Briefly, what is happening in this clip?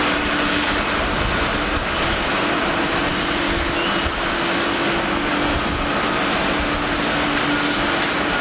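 Steady jet engine noise of a Boeing 737-800's CFM56-7B turbofans as it climbs away after takeoff, mixed with steady airport hum that carries a low droning tone.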